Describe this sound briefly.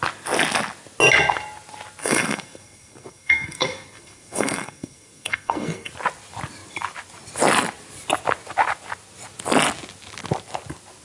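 A wine taster's mouth noises: a string of short slurps and swishes as red wine is drawn over the palate with air and worked around the mouth.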